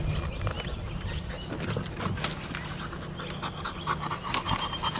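A dog panting, with scattered light clicks.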